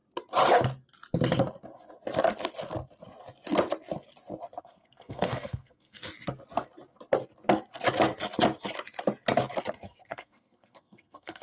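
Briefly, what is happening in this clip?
Hands tearing the plastic wrap off a cardboard trading-card box, opening the box and pulling out the foil card packs: irregular rustling, crinkling and tearing with light knocks of cardboard.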